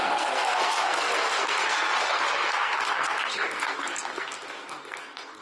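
Audience applauding, a dense patter of many hands clapping that holds steady and then dies away over the last couple of seconds.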